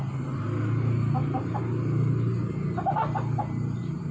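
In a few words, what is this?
blowing on fire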